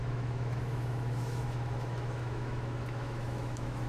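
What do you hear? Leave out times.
A steady low electrical hum of kitchen equipment.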